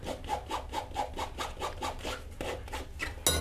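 Rapid back-and-forth scraping of a small hard tool over wet fabric, about seven strokes a second, with one louder stroke near the end. It is the scraping-off of raised, hardened wall-paint stains from black trousers.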